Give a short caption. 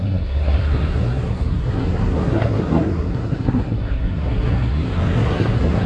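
Steady wind rush on the microphone of a moving motorcycle, with the motorcycle's engine running underneath.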